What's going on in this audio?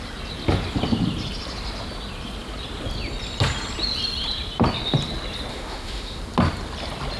Soundscapes > Nature
Canoe along the river
Canoe in a calm river
water, river, kayak, field-recording, nature, canoe